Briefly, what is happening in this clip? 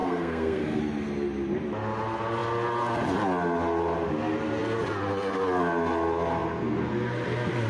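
Several race cars passing at speed on a street circuit, their engine notes overlapping and repeatedly rising and falling in pitch as they come by.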